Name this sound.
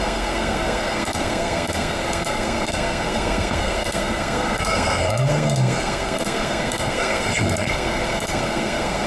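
computer mouse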